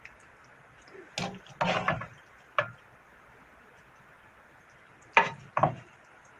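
Wooden spatula knocking and scraping against a wok and a ceramic plate while saucy stir-fried octopus is served out: a few short knocks, with a pair close together about two-thirds of the way through.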